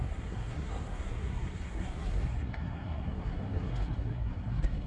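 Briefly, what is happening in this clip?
Steady wind rumble on the microphone of a handlebar-mounted camera on a road bike while riding.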